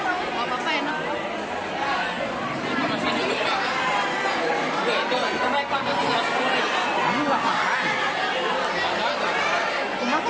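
Steady chatter of many students talking at once, overlapping voices with no single speaker standing out.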